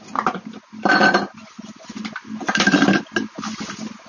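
Chopped apple pieces tipped from a bowl, tumbling and rustling into a large glass jar in two short pours, about a second and about three seconds in.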